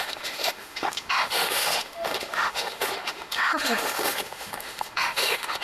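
Close-miked eating sounds: tearing, biting and chewing the sticky, sauce-coated skin of a braised pig's trotter, with irregular wet smacks and clicks.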